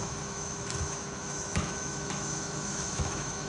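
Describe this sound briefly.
Metal spatula blades chopping pizza on a steel ice-cream-roll cold plate: irregular sharp clacks of steel on steel.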